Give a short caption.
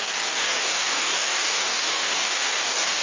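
Steady, even hissing rush of a cascading waterfall tumbling over rocks, with no change in level.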